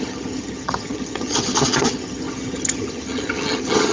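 Soldering tools being handled on a workbench while tinning a soldering iron tip: a few small clicks and rustles, with the sharpest click about two seconds in, over a faint steady hum.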